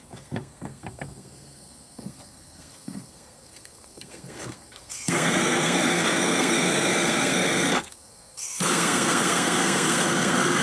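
Scattered light clicks and knocks of handling, then a gas torch's blue flame starts hissing steadily about halfway through. The flame drops out briefly and relights, heating the Briggs & Stratton carburetor body to loosen a stuck jet.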